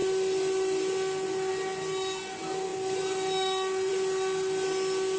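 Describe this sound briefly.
CNC router spindle motor running at high speed with a steady high-pitched whine, its bit cutting into a wooden board with a rougher cutting noise underneath that rises and falls as the bit moves.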